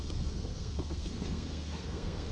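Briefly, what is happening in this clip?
Volvo excavator's diesel engine running steadily with a deep drone, overlaid with frequent irregular knocks and clatter as it rakes up citrus trees.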